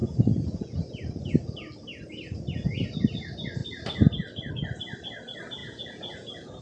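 A songbird sings a long, rapid series of repeated whistled notes: first quick down-slurred notes, then notes alternating between a higher and a lower pitch, about five seconds in all. Under it are low rumbles and bumps on the microphone, with a sharp knock about four seconds in.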